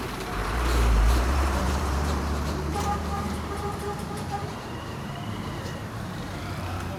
R. Prisco Paraíso, Cachoeira - BA, 44300-000, Brasil - Caixas de som e carros, dia de feira - Speakers and cars, market day
Dia de feira, movimento no centro de Cachoeira.
Market day, movement in the center of Cachoeira city.
Recorded with: int. mic of Tascam dr100